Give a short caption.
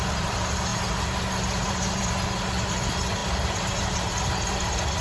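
Diesel railcar train's engines running steadily in a low rumble as the train rolls slowly past and comes to a stand.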